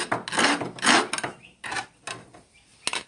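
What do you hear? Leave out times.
Round file rasping in strokes along the cut inner edge of a composite-steel plate, taking off the rough edges. The strokes come unevenly.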